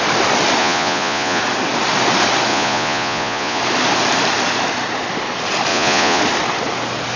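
Steady loud rush of water and wind from a motorboat running fast across the water close by, spray hissing off its hull. A faint steady low engine hum sits underneath, a little stronger near the end.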